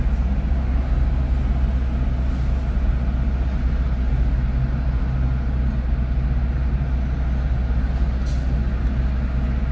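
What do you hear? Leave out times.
Steady low rumble of vehicle engines and freeway traffic.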